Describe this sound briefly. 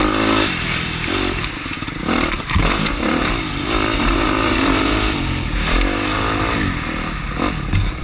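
Off-road dirt bike engine heard from the rider's helmet, revving up and easing off again and again over a rough wooded trail, with clatter from the bike over the bumps.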